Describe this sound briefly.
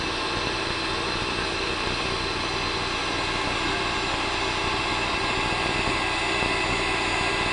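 Steady rush of splashing water from a swimming pool's rock fountains and spa.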